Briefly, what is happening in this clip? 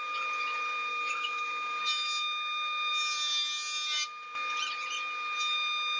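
Thickness planer running with a steady high whine, its cutter head giving bursts of harsh cutting noise as a walnut board feeds through.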